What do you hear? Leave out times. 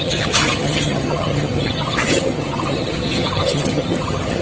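Birds calling.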